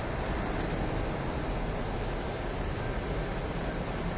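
Steady, even rumble and hiss of city street background noise, with no separate events standing out.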